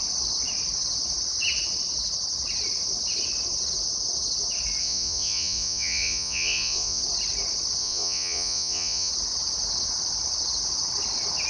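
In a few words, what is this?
songbird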